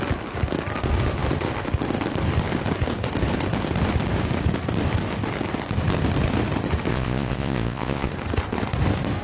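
Dense barrage of aerial firework shells bursting in quick succession, many overlapping booms and pops with no break, from a large starmine display.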